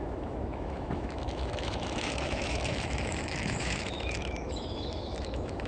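Footsteps and rustling on a woodland path, with a sharp click about a second in and a louder rustle in the middle. A few short bird chirps sound from about halfway, over a steady low background noise.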